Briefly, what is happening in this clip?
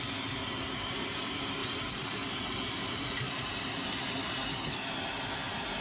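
Handheld electric fan tool running steadily through a long nozzle: rushing air with a motor whine that drifts up and down in pitch.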